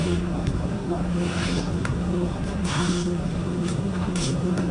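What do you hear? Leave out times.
A poster being brushed onto a street hoarding.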